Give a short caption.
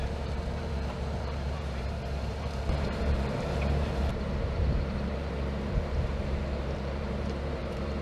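Tractor diesel engine running steadily while drawing a cable plough that lays microducts.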